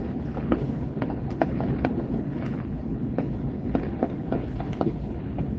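Many fireworks and firecrackers going off non-stop across a city: a continuous low rumble of booms with sharp cracks and pops at irregular intervals, about two or three a second.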